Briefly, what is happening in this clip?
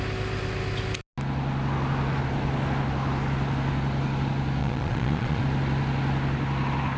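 Fire truck engine running steadily with a low drone.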